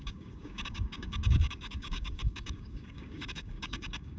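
Aerosol spray can of gloss black paint hissing in short, rapid spurts as a light coat is misted onto the floats. A low thump about one and a half seconds in.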